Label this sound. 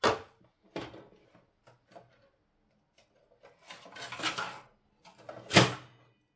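salad spinner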